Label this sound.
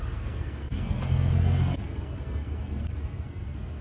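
road traffic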